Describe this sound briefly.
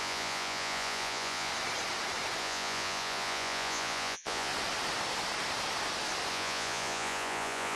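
Steady roar of the Iguazu waterfalls, a dense rushing of falling water, with three brief gaps where one shot cuts to the next.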